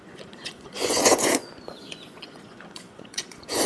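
A person slurping a mouthful of black instant noodles twice, each slurp about half a second long, with light clicks of metal chopsticks against a steel bowl in between.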